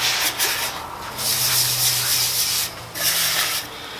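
A hand-held pad rubbed back and forth over the metal bed of a woodworking jointer, buffing off paste wax, in three scrubbing strokes of a second or so with short pauses between them. A faint steady low hum runs underneath.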